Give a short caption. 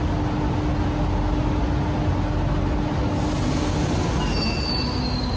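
Madrid Metro train pulling into an underground station and coming to a stop, with a steady rumble and hum.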